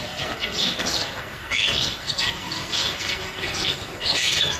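Birds chirping, with a few calls about two seconds in and a busier run of chirps near the end.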